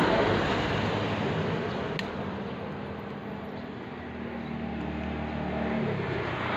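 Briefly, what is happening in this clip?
Road traffic passing, its noise swelling and fading in several waves.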